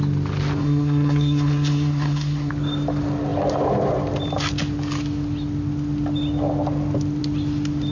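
A steady low hum holding two tones, with scattered footsteps and light knocks as someone walks among the benches, and faint short high chirps now and then.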